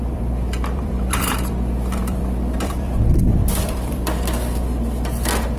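Scattered light clicks and taps of small objects being handled on a soldering bench, with one duller thump about three seconds in, over a steady low electrical hum.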